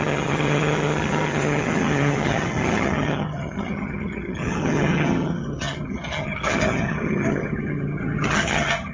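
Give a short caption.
Kubota L3200 tractor's three-cylinder diesel engine running close by.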